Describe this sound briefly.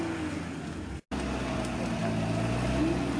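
Off-road 4x4 engines revving hard while driving through deep mud, in several short takes that cut off abruptly: first a Lada Niva.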